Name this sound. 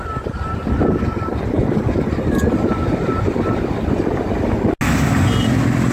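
road traffic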